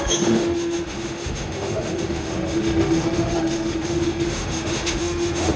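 Hand rubbing and scraping inside the cast-iron main bearing bore of an engine block, over a steady hum.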